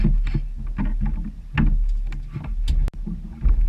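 Wind buffeting the microphone in a low rumble, with choppy water slapping against a small boat's hull in uneven splashes and knocks. A brief sharp click comes about three seconds in.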